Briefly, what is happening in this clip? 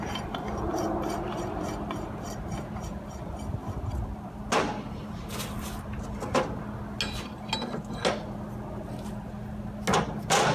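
Metal-on-metal clicks and knocks from a large spanner wrench working on the steel actuator body of a rod rotator.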